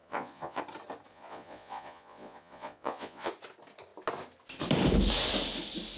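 Cardboard boxes and packaging being handled, sped up, so it comes out as a quick patter of clicks and rustles. About four and a half seconds in, a sudden loud rushing noise with a low thump, fading out.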